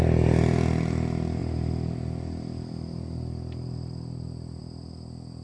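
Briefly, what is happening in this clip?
A motor vehicle passing by.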